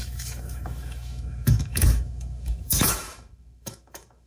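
Handling noise of a stud finder being worked along a wall: a few sharp taps and clicks, the loudest about two and three seconds in.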